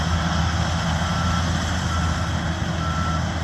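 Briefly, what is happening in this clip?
John Deere S790 combine harvester running steadily while harvesting wheat, its diesel engine and threshing machinery making a deep, even drone.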